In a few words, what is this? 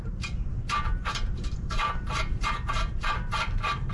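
ratchet wrench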